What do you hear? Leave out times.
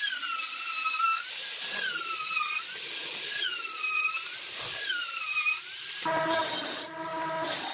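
Electric power tool motor whining.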